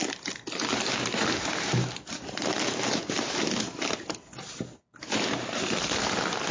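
Plastic sleeve and paper packing crinkling and rustling as hands pull at the wrapping around a boxed plant, in a dense, irregular crackle that breaks off completely for a moment about four and a half seconds in.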